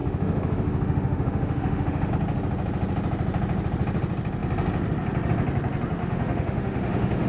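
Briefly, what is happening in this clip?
Engine of a wooden motorised river boat running steadily under way: an even, fast chugging over a low hum.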